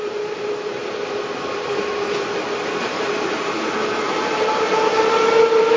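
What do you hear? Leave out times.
Berner Oberland Railway narrow-gauge electric train running.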